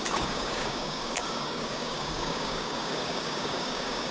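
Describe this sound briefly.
Steady outdoor background hiss of a river bank.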